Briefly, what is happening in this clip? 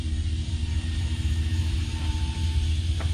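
Steady low wind rumble on the microphone.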